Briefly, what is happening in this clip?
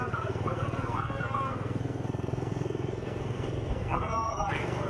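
A motor vehicle's engine running steadily at speed.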